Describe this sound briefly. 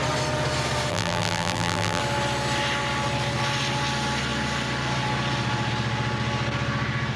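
Two rear helper diesel locomotives pushing at the back of an eastbound Southern Pacific freight upgrade: a heavy, steady diesel engine drone as they pass and move off. A higher tone sags slightly in pitch as they pull away.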